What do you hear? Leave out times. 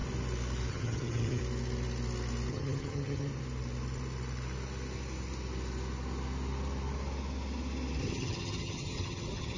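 Diesel engines of a Sonalika DI 47 RX tractor and a working excavator running steadily at idle, a low drone whose pitch shifts slightly now and then.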